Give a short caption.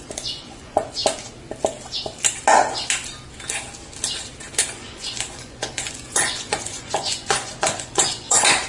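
A metal fork tapping and scraping against a stainless steel bowl while mashing bananas, in uneven runs of quick clinks.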